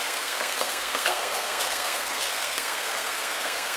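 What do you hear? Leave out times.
Steady rain falling on a puddle and wet fallen maple leaves.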